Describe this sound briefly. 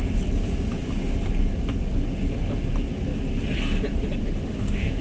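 Passenger train running, heard from inside the carriage: a steady low rumble of wheels on the rails, with a few faint clicks.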